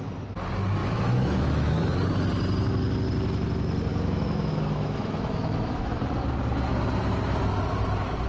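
Scania V8 truck engine with open exhaust pipes, running loud as the truck pulls past, its pitch rising a little and then easing back. A faint high whine rides over it in the middle.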